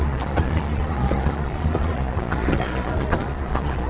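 Footsteps on a paved stone path, a string of irregular short taps, with indistinct voices of people in the background over a low steady rumble.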